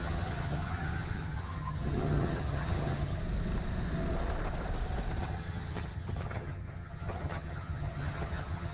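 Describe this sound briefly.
Sodikart RX7 rental kart's 270 cc single-cylinder four-stroke engine at racing speed, its pitch rising and falling as it revs up and eases off through the corners, over a heavy low rumble.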